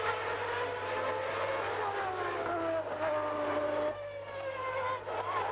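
Formula One car engine at high revs on the race broadcast, its pitch rising slowly and then falling away, easing off about four seconds in.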